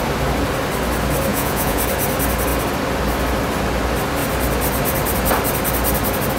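Colored pencil shading on paper: faint, rapid back-and-forth strokes in two spells with a short pause between them.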